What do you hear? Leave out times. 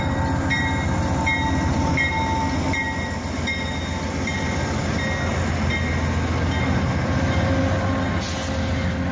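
Amtrak GE Genesis diesel locomotive and its Amtrak Cascades train arriving alongside.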